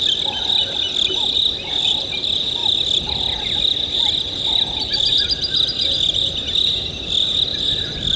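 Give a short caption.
Chorus of insects and frogs: a steady high-pitched insect trill, with frogs calling in series of short pulsed notes.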